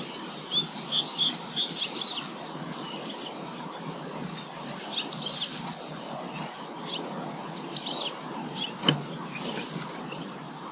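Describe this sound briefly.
Small garden birds chirping.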